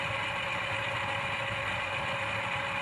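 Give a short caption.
Diesel engine sound of a GE Dash9-44CW from the model locomotive's LokSound 5 DCC sound decoder, playing steadily through its small onboard speaker with the throttle held high.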